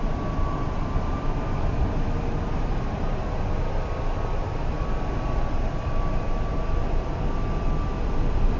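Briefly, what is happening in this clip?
Mumbai Metro train running, heard from inside the coach: a steady low rumble of the car in motion, with a faint high motor whine that comes and goes and drifts slightly in pitch.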